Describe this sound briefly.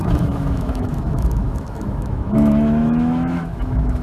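Porsche Boxster 981 GTS flat-six heard onboard at track speed: the revs fall as it brakes hard from about 140 km/h.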